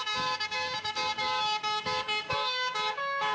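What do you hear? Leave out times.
Basuri telolet bus horn playing a fast tune of short, rapidly changing horn notes, starting a moment in.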